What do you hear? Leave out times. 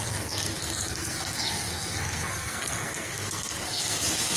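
Frozen samosas frying gently in barely warm oil in a kadhai.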